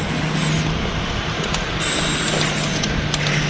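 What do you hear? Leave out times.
Fire engine running steadily to pump a charged hose line, a constant low hum, with short hissing bursts now and then from a firefighter's SCBA air regulator.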